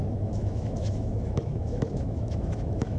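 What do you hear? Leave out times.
A steady low outdoor rumble runs throughout, with scattered short, sharp taps and scuffs of players' shoes and a basketball on a hard outdoor court.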